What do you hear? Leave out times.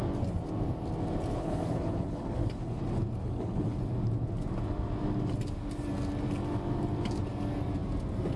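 Cabin sound of a BMW F30 330i's turbocharged 2.0-litre four-cylinder engine under load on a winding uphill drive, its pitch rising and falling with throttle and gear changes over steady road and tyre noise.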